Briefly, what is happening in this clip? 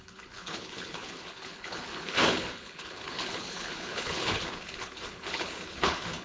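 Thick clear plastic wrapping around a vacuum-sealed foam mattress pad crinkling and rustling as the pad is lifted and handled, with a few sharper crackles.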